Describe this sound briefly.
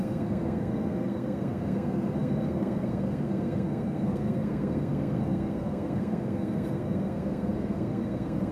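Steady cabin noise inside an Airbus A321 taxiing on the ground: its jet engines hum at low power, with a faint high whine throughout and no change in level.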